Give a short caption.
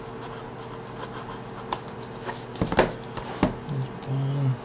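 Sealed cardboard box being cut open with a knife and handled on a wooden desk: scattered clicks and scrapes with a few sharp knocks, over a steady electrical hum.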